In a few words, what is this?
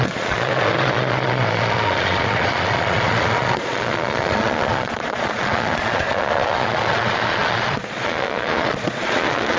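fireworks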